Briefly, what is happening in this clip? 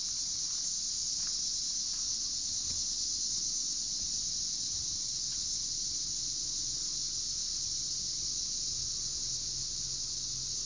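Steady, unbroken high-pitched insect chorus of evening crickets and katydids.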